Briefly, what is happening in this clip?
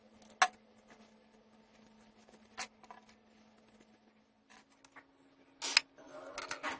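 A few sharp clicks and taps as small model-car parts are handled.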